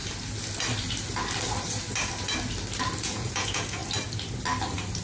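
Okra frying in hot oil in a nonstick kadai, sizzling with irregular sharp crackles, while a slotted spatula scrapes and taps against the pan as the fried pieces are lifted out.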